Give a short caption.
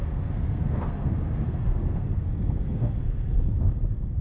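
Heavy diesel engine running steadily.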